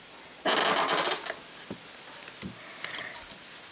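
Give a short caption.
Brush-tip marker scratching across a sheet of paper as a letter is written.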